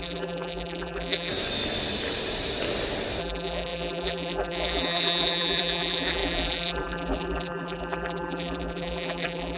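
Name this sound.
room ambience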